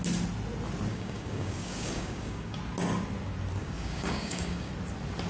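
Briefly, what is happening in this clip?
Jigsaw puzzle pieces being set down and pressed into place on a hard surface: about six short, sharp taps at irregular intervals.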